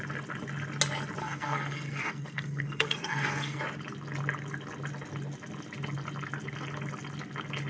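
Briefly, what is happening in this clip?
Hilsa fish curry with taro and potatoes boiling hard in a pan, bubbling and spluttering, the fish pieces just added.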